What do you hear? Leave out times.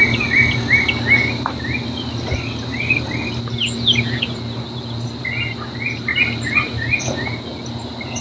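Marsh ambience: a bird singing bouts of quick repeated short downward-slurred notes over a steady high insect drone, with a low steady hum beneath.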